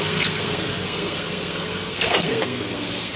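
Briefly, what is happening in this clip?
Ford Escape's electric power window motor running as the door glass is moved, over the steady hum of the idling engine.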